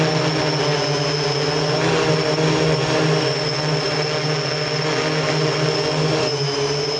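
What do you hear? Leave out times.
Octocopter's eight electric motors and propellers humming steadily at close range, with a high whine over the hum and the pitch shifting slightly now and then.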